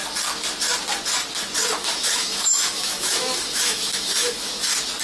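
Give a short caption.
Dressmaking scissors snipping through mikado fabric: a long, even run of quick, crisp cuts, one stroke after another.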